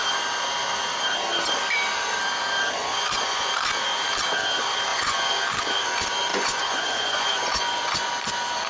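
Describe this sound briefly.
Hand tools fastening the covers and oil pan onto an LS3 engine block.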